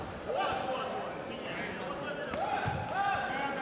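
Taekwondo sparring in a hall: long drawn-out shouts from voices twice, over a background of hall chatter, with a few sharp thuds of kicks and feet striking body protectors and the mat.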